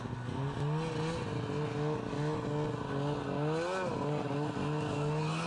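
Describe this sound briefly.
Snowmobile engine idling low and steady.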